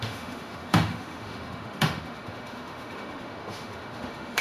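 A hand mixing raw minced chicken in a steel bowl, with sharp knocks against the metal about a second in, again at two seconds and near the end, over a steady background hiss.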